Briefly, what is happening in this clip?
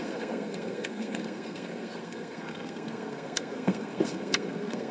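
Hands fitting a plastic tank fairing panel onto a motorcycle, giving a few scattered light clicks and knocks over steady background noise.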